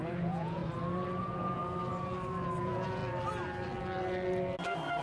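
Rally car engines at high revs: one climbs in pitch and then slowly falls away over several seconds, cut abruptly about five seconds in to another engine note.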